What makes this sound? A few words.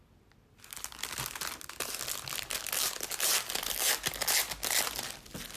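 plastic bag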